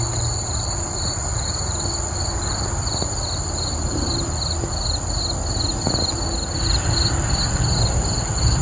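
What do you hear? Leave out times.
Insect chorus in a meadow.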